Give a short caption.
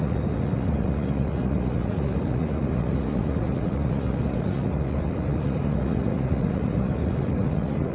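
Steady low rumble and hum of running industrial machinery, with a faint high steady whine over it.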